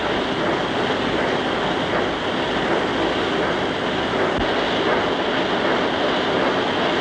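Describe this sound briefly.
Textile mill machinery running.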